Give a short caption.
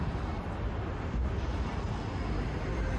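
City street traffic on a cobbled avenue: a steady rumble of car engines and tyres.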